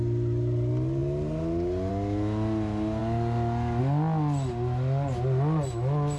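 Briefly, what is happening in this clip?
Side-by-side UTV engine under throttle.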